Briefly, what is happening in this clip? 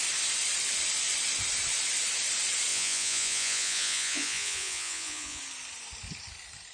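Angle grinder fitted with a grinding-stone disc, not a cutting disc, grinding down the head of a motorcycle roller chain's link pin: a loud, steady hiss.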